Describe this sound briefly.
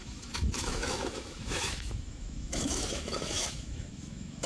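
A small hand tool digging and scraping into wet mud and dirt in irregular strokes, some short crunches and a few longer scrapes, clearing mud from around a stuck car's wheel.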